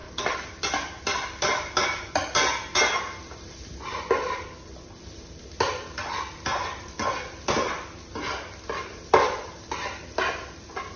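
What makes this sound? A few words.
spatula stirring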